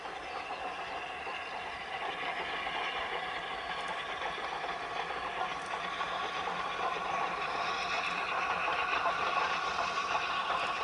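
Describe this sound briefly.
LNER A4 Pacific No. 4464 Bittern, a three-cylinder steam locomotive, working a passenger train past.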